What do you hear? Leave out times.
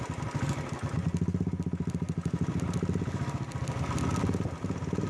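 Motorcycle engine running loud while riding a rough dirt trail.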